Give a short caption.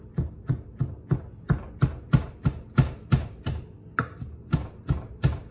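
Kitchen knife chopping diced ham finely on a plastic cutting board.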